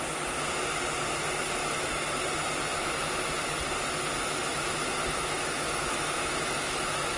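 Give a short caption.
A few short clicks.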